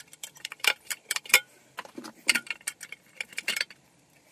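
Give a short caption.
Irregular clicks, taps and light metallic rattles of hand work inside a steel consumer-unit enclosure.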